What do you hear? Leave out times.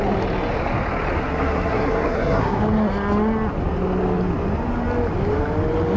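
A herd of cattle, cows and calves, mooing constantly as they are driven along, many calls overlapping one another, over a steady low rumble.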